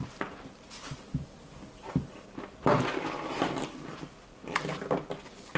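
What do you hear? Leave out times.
Clear plastic bag crinkling and tearing as it is pulled off a handheld vacuum, with a few sharp knocks from handling.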